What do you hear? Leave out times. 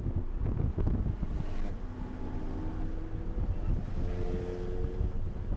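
BMW E90 330i's straight-six engine running hard under load, revs climbing from about 4,000 to over 6,000 rpm. It is heard from inside the race car's cabin, mixed with wind and road noise.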